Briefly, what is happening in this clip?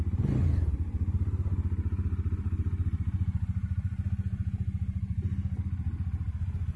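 Bajaj Dominar 400's single-cylinder engine running through an aftermarket slip-on exhaust: a steady idle.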